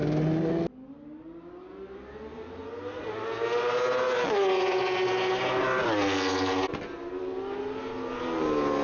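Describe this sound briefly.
Suzuki GSX-R1000 superbike's inline-four engine at race revs.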